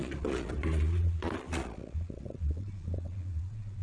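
Low rumbling handling noise from a handheld camera being moved about in a small stairwell, with a few sharp knocks in the first two seconds, then softer low thumps.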